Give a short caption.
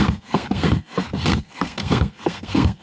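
Silky Katana Boy 650 folding handsaw cutting through a tree trunk.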